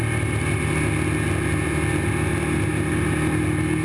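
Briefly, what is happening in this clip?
Honda VTR1000 V-twin engine running under load, heard from onboard the moving motorcycle.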